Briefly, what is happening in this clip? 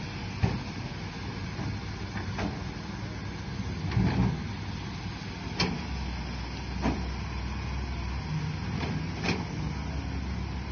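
Excavator diesel engines running steadily under load, with about half a dozen sharp knocks and clanks from the working booms and buckets.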